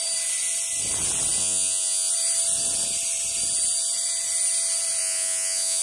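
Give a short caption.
Agratto Duo Praticci handheld vacuum cleaner running steadily with a high whine over a rush of air. Its narrow crevice nozzle sucks up hair from a tiled floor, and a few short rushes of lower noise come and go.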